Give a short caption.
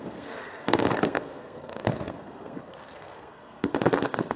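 Fireworks display.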